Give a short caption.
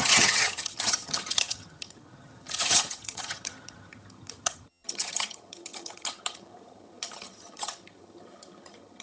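Plastic packaging crinkling and rustling as metal fittings are unpacked.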